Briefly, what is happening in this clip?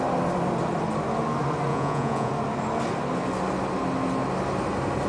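City bus engine and drivetrain heard from inside the passenger cabin while the bus drives along. The engine note rises and falls with the bus's speed.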